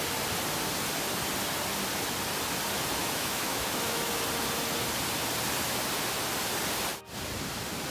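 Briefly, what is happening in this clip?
Muddy flash-flood river rushing over boulders, a loud, steady, even rush of water noise.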